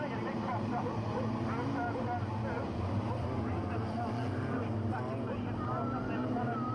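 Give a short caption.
Several stock car engines running and revving together on the track, many pitches rising and falling over one another over a steady low drone.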